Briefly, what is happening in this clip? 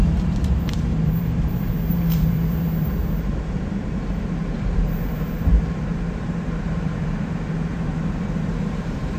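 Road and engine noise heard from inside a car driving in city traffic, easing off as the car slows to a stop.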